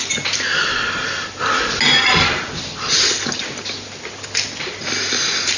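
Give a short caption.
A person slurping spicy Korean ramen noodles from a bowl, with short sniffs and breaths between mouthfuls. A sharp clink of cutlery against the bowl.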